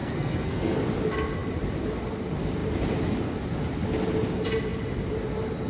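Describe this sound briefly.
Class 803 electric train passing along the platform under the station's arched roof: a loud rumble of wheels on rail with a steady high whine and scattered clicks.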